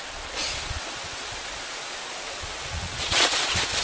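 Cloth rags and a pillowcase rustling against a woven plastic corn sack as they are stuffed into it, louder and more continuous for a stretch near the end.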